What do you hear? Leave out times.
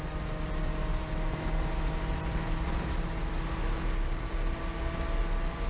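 Mazda NC Miata with a 2.5-litre four-cylinder engine at full throttle on track, heard from inside the cabin: the engine note climbs steadily in pitch and drops back at gear changes several times, over constant road and wind rumble.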